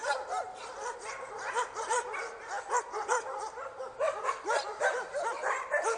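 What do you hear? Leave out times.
A chorus of many kennel dogs barking, yipping and whining over one another without a break, set off by a truck leaving the yard.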